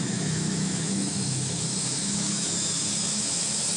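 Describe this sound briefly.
L6036 toy quadcopter's four small propellers buzzing steadily in flight, the high whine wavering in pitch as the throttle shifts.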